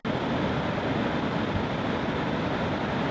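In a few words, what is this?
ocean surf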